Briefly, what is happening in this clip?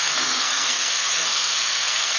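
Handheld angle grinder running continuously with an abrasive disc, grinding weld remnants off a steel flat bar. Its steady high whine changes tone several times as the disc is pressed into the steel and eased off.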